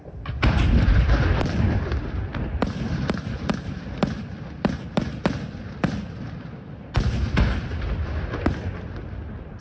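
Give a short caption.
Aerial firework shells from a professional pyrotechnic display bursting in quick succession.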